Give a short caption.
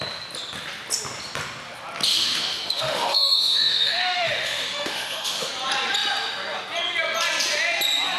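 Basketball game sounds in a large, echoing gym: the ball bouncing on the hardwood, short high squeaks from sneakers, and players and spectators shouting.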